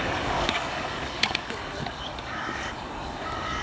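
Stunt scooter wheels rolling on smooth concrete, a steady rumble with a few light clacks from the deck and wheels about a second in.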